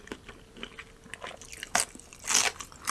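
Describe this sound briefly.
Close-miked chewing of a bite of raw cucumber.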